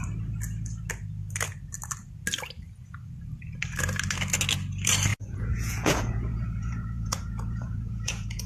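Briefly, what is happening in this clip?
Eggs being cracked one after another into a stainless steel bowl: faint sharp taps of shell on the rim and soft squishy drops of egg, over a low steady hum.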